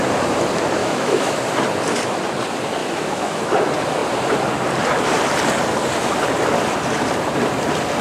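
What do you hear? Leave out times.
Steady rush of ocean waves and surf washing around the boat and against the rocks, with wind on the microphone.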